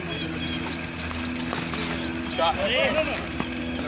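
Distant voices of players calling out across an open field, with a single sharp knock a little before the midpoint and a steady low hum underneath.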